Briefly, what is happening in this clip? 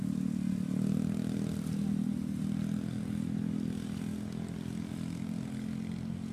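A motor vehicle engine running steadily with a low hum, slowly growing quieter.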